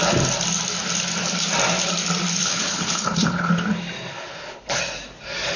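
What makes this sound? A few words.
water tap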